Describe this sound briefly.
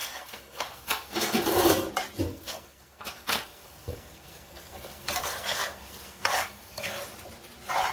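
A metal spoon scraping and clinking against a frying pan as chopped fish and vegetables are stirred, over a low sizzle of frying.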